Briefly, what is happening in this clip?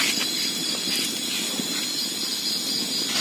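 A night chorus of crickets and other insects chirring steadily in a high, finely pulsing trill, with a few light clicks and scrapes from a bamboo stick working food out of a split bamboo tube.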